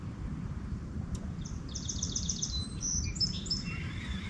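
A small songbird singing from the shoreline woods: starting about two seconds in, a quick run of high, evenly spaced notes, then a few more varied notes, over a low steady background rumble.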